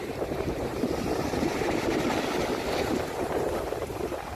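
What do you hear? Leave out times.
Small waves breaking and washing up onto a sandy beach, with wind buffeting the microphone.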